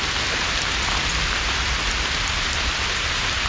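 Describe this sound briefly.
Steady rain falling on leaves and the ground, with scattered drops ticking, over a low rumble.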